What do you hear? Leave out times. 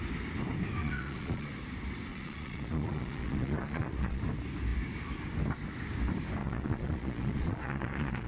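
Freight train approaching and passing close by.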